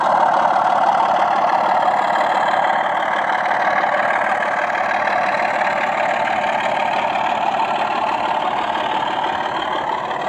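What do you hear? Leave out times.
Diesel engine sound from a DCC sound decoder in a model Class 24 locomotive, running steadily as the loco pulls away with its train.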